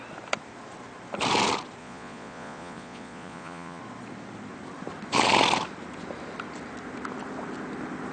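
A horse snorting twice, short blows of air through the nostrils about four seconds apart.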